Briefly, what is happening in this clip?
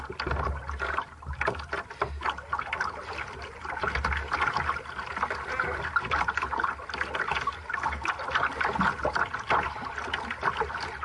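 Water splashing and lapping irregularly against the hull of a small single-handed sailing dinghy moving slowly under sail, over a steady low rumble.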